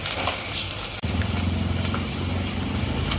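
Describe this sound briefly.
Tilapia and chicken wings sizzling and crackling on a wire rack over a charcoal grill, with a steady hiss full of small pops, changing abruptly a few times as the clips cut.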